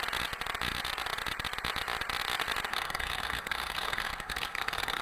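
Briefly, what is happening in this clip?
Kinraide pancake Tesla coil being tested on low power, about 50 watts to its main transformer, with a spark arcing between its two brass ball electrodes. The spark crackles steadily, a dense, fast rattle of tiny snaps.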